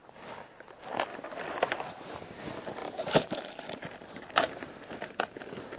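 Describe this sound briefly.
Plastic wrapping on a bundle of split firewood crinkling as the bundle is carried, set down and cut open with a knife.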